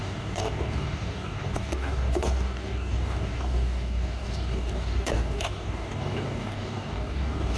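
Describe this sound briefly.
Scattered sharp clicks and small knocks of plastic wiring-harness connectors and clips being handled and unplugged under a Mazda CX-5's dashboard.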